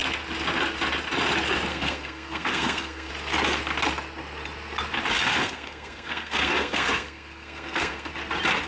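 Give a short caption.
Hydraulic orange-peel grapple crushing and tearing a car's body.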